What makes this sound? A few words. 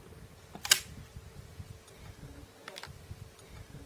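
rifle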